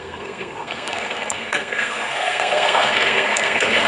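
Chicken pieces frying in masala in an aluminium pan on a high gas flame, a steady sizzle that swells and grows louder as the pan is uncovered. Two sharp metal clinks come about one and a half seconds in, and the spatula stirs and scrapes through the meat.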